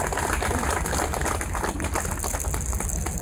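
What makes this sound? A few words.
handling noise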